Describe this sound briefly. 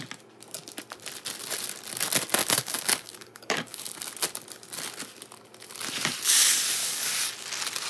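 A plastic bag of dry long-grain rice crinkling as the grains are tipped out and pour into a plastic tub, in irregular rustling bursts.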